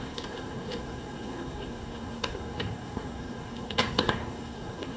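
Scattered light clicks of small metal gun parts being handled and fitted against a shotgun's wooden stock, with a quick cluster of sharper clicks about four seconds in, over a faint steady hum.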